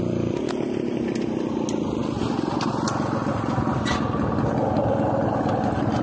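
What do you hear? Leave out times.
Tractor engines running as tractors pass.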